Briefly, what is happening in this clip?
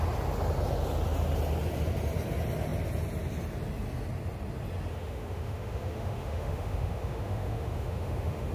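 Freight train of autorack cars rolling past, a steady rumble of steel wheels on rail.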